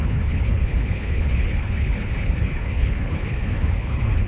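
A Tokaido Shinkansen train running through a long corrugated-metal tunnel shed, heard as a loud, steady rushing noise with deep rumble.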